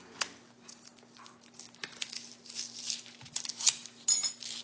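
Plastic wrapper on a pack of hot dogs being cut with a knife and torn open by hand: crinkling and tearing, with a few sharp clicks, busiest in the second half.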